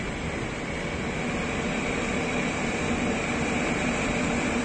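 A machine running steadily, a constant high whine over a broad rushing noise, growing slightly louder about two seconds in.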